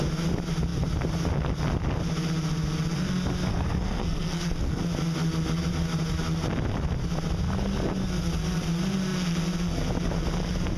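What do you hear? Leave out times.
MikroKopter X8 octocopter's eight brushless motors and propellers humming steadily in flight, heard from the camera mounted on the craft, with wind noise on the microphone.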